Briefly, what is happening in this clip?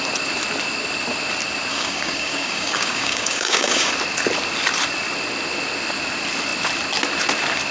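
Wire-mesh metal gate being handled.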